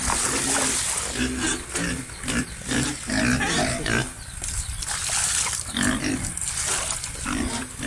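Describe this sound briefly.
Piglets grunting over and over in short, quick grunts.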